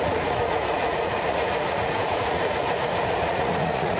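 Running noise of a moving passenger train heard from inside the carriage: a steady rumble with a constant hum. Two pairs of brief high clicks come, about half a second in and again near the end.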